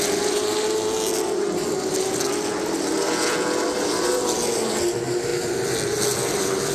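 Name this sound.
race car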